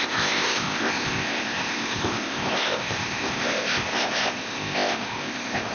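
Electric leaf blower running with a steady rush of air, with several brief louder surges.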